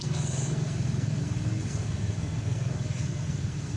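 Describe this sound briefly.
A steady low mechanical hum, like an engine running.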